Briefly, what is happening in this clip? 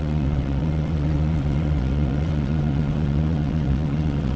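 Car engine running with steady tyre and road noise, heard from inside the moving vehicle.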